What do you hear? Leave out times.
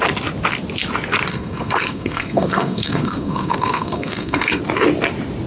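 Close-miked chewing of a flaky matcha croissant pastry: many small, irregular crunches and crackles of the crisp layered crust.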